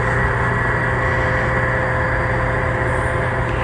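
Steady running noise of a model freight train rolling along the layout track, with a constant low hum underneath.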